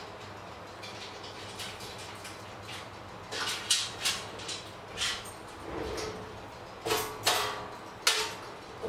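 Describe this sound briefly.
Iron trolley's shelf plate and frame being handled and fitted together.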